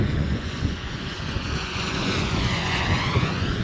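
DJI Mavic 3T quadcopter flying in Sport Mode, its high propeller whine swelling and sweeping in pitch as it passes, loudest around three seconds in. Wind buffets the microphone underneath.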